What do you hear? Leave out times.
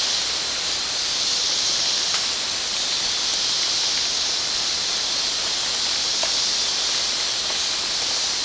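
Rainforest background: a steady high-pitched hiss that slowly swells and fades, with a few faint clicks or snaps from the canopy.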